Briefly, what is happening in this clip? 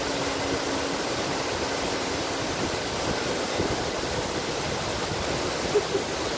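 Tiu Kelep waterfall pouring onto the rocks: a steady, unbroken rush of falling water.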